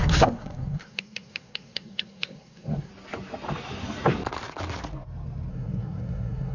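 Car tyre rolling slowly over objects on asphalt and crushing them, with the low hum of the car and crackling, squelching breaks. In the middle it goes quieter, with a run of evenly spaced sharp clicks, about five a second, then a few scattered cracks and pops before the low hum returns.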